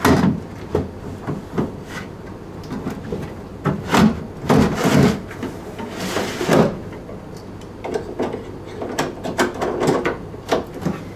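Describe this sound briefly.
Irregular knocks, clicks and scrapes as the front grille panels and casing of an APC Smart-UPS RT battery pack are handled and taken off.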